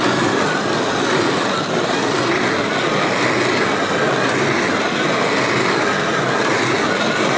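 Motorised spinning cage of a Hot Wheels Monster Jam Crash Cage toy set whirring steadily, a small motor and plastic gears turning the cage.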